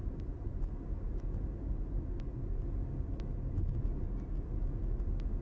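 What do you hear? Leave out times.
Steady low road and engine rumble inside a moving car, as picked up by a dashcam.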